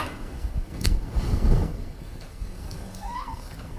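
Two sharp clicks about a second apart, then near the end a short squeak of a felt-tip marker on a whiteboard as writing begins.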